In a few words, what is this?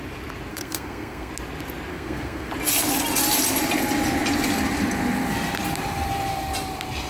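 vehicle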